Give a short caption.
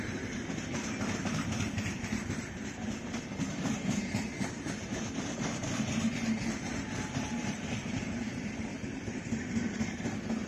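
Express train's passenger coaches passing at speed.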